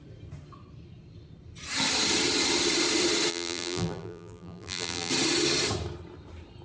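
Water from a restroom sink faucet running onto the metal drain grate in two spells of about two seconds each, with a break of under a second between them.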